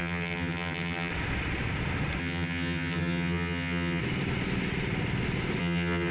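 Motor scooter engine running steadily while riding along a road, under wind and road noise on the camera's microphone.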